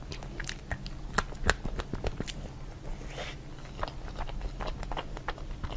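Close-up biting and chewing of a chocolate-coated Brown Bear snow-skin mochi (xuemeiniang), with many irregular sharp crackling clicks.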